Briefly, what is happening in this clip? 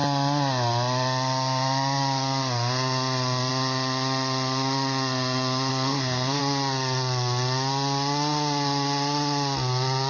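Solo by AL-KO 652 two-stroke petrol chainsaw running at high revs while cutting through a thick log.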